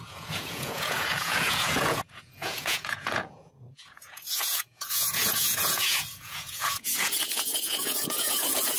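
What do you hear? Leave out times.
Steel wire brush scrubbing the rusty steel blade of a handmade butcher's chopper: long runs of rapid rasping scrapes with short breaks between them.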